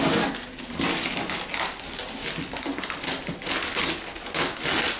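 Plastic mailing envelope being slit with a small blade and torn open by hand: irregular crinkling and tearing of the plastic.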